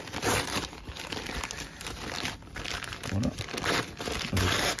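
Packing paper crinkling and rustling as hands unwrap a small box, in uneven bursts with the loudest crackle about four seconds in.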